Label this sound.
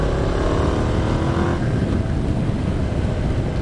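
motorcycle engine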